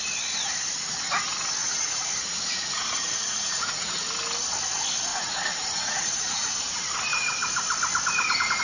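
Outdoor nature ambience of birds and insects: a steady insect hum with scattered bird chirps and short gliding calls, and a rapid, evenly pulsed trill coming in about seven seconds in.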